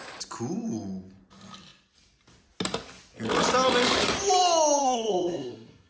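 A person's voice calling out in one long exclamation that falls steadily in pitch. It begins with a loud noisy burst about three and a half seconds in.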